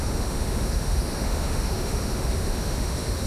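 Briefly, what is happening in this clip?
Open-air creekside ambience: a steady low rumble with a faint, wavering high insect trill above it.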